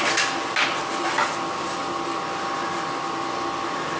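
A few light clicks and knocks, the loudest just under a second in, as a Dremel rotary tool fitted with a plunge router attachment is picked up and handled, its motor not yet switched on. A faint steady hum runs underneath.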